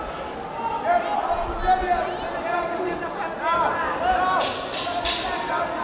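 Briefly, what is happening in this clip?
Men shouting short calls across a large hall, with scattered low thuds.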